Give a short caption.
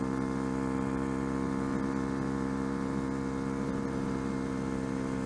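Sinnis Apache 125 motorcycle engine running steadily at cruising speed, heard from on the bike, its note held at one even pitch.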